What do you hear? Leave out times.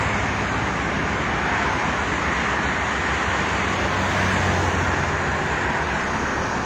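Steady traffic on a multi-lane toll road, cars and a bus passing at moderate speed: a continuous tyre and engine rumble, with single vehicles' engine hum rising and fading as they go by.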